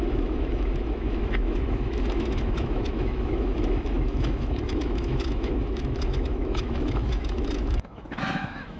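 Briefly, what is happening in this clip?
Steady wind buffeting and road rumble on an action camera's microphone while riding an e-bike along a paved path.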